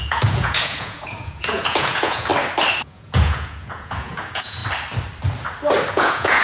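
Table tennis ball clicking off bats and table in quick succession during rallies, with a short pause about three seconds in before play resumes.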